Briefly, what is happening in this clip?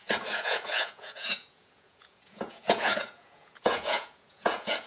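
Steel cleaver slicing raw chicken breast on a bamboo cutting board.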